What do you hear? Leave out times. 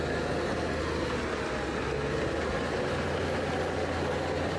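Diesel engine of heavy earthmoving machinery running steadily under load, with dense mechanical noise over a low engine hum.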